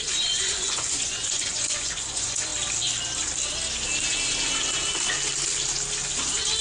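Crisp fried peyek crackers crackling and a plastic bag liner rustling as they are pressed into a tub by hand, with scattered sharp crunches over a steady hiss.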